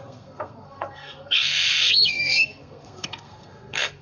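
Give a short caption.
Javan myna calling with short harsh rasping notes.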